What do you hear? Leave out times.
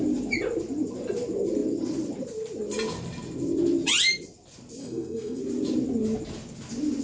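Domestic pigeons cooing almost without pause, with two bursts of wing flapping as a pigeon takes off. Rose-ringed parakeets give loud, shrill calls over it.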